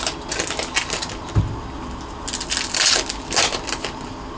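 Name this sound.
card pack wrapper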